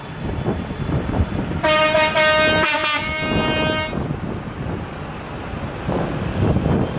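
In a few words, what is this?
tractor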